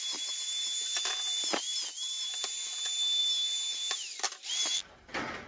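Angle grinder smoothing the sharp cut edge of a steel pedal-assembly bracket: a steady high whine with a dense grinding hiss, its pitch dipping briefly a few times. Near the end the whine sags, picks up for a moment and cuts off about four and a half seconds in.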